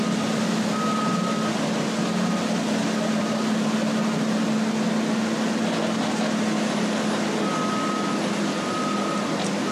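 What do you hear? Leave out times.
Diesel bulldozers running steadily while working sand.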